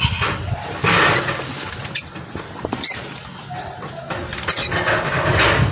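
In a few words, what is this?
tarpaulin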